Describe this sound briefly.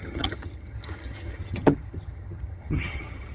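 Knocks and clicks of a car door and things being handled at the car.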